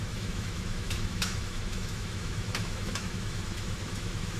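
Wai Wai instant noodles in sauce sizzling in a wok, over a steady low hum, with a few sharp crackles.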